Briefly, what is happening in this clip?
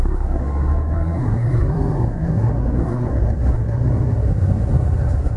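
Onboard a city bus in motion: a loud, steady drivetrain hum whose pitch shifts in steps as the bus speeds up and slows, with a faint high whine rising in pitch a few times.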